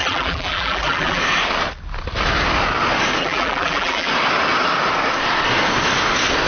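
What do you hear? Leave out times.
Steady rushing scrape of skis running over snow on a descent.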